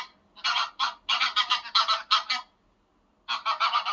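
Greylag geese honking: a quick run of loud honks, a pause of about a second, then another burst of honks near the end.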